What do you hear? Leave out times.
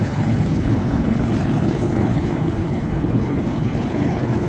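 Steady road traffic with a continuous low engine rumble.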